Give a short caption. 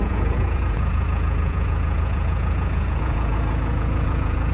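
Heavy machine's diesel engine, just started with the key, running steadily at idle.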